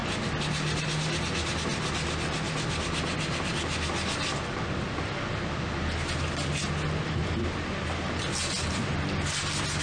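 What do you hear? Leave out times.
Sandpaper rubbing by hand along the wooden handle of a ball peen hammer, in repeated back-and-forth strokes.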